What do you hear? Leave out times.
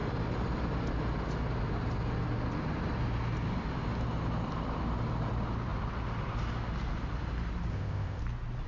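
Street traffic: motor vehicles running close by, a steady low engine sound under a wide wash of road noise.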